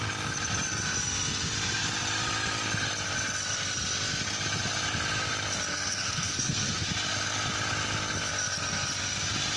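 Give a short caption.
Small pull-start engine of a shoulder-slung paddy reaper (a brush cutter with a reaper head) running at working speed.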